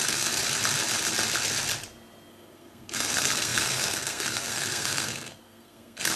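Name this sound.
electric motor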